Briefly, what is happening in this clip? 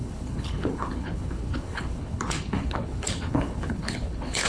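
A person chewing a bite of battered, deep-fried cheese curd.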